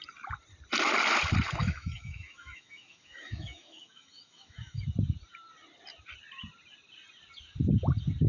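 A single splash of water about a second in, from a fish being handled in shallow water at the water's edge, followed by small sloshes.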